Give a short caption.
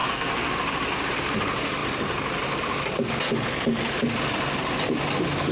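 Diesel truck engine idling steadily.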